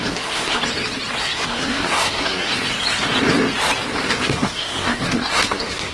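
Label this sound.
footsteps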